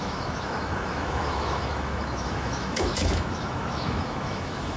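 Wooden front door swung shut, latching with a sharp double knock about three seconds in.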